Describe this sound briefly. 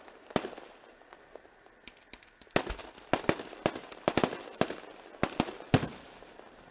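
Aerial fireworks bursting overhead: dense runs of rapid crackling pops that come in waves, with occasional louder single bangs.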